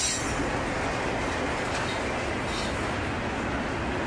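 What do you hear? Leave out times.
Double-stack intermodal freight train's well cars rolling past, a steady rumble and rattle of wheels on rail.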